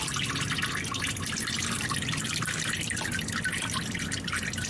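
Used engine oil dripping and trickling into a plastic drain pan already full of oil, a rapid, steady patter of drops.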